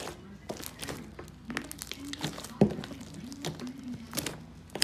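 Hands squeezing and kneading a lump of homemade popcorn slime, making irregular sticky crackles and pops, the loudest nearly three seconds in.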